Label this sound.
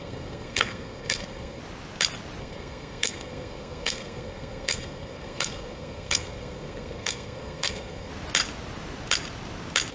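air pistol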